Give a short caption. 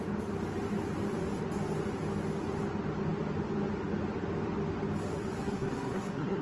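Compressed-air paint spray gun hissing as paint is sprayed onto a car's rear quarter panel, over the steady hum of ventilation fans.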